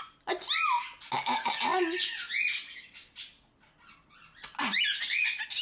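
Cockatiel chattering in short, squeaky, gliding whistles, in two bursts separated by a brief quiet pause.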